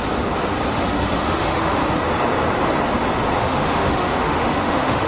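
Electric trains standing and moving at a station platform: a steady rumble and hiss, with no single event standing out.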